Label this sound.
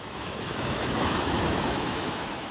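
ocean surf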